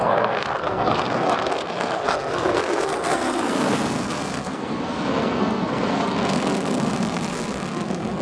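F-22 Raptor's twin Pratt & Whitney F119 turbofan engines roaring in afterburner as the jet banks and pulls up, with a tone sweeping down in pitch over the first four seconds as it passes.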